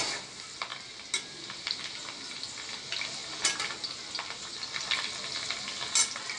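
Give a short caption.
Chopped garlic and green chillies sizzling steadily in hot oil in a metal kadhai, stirred with a metal spatula that clinks sharply against the pan several times.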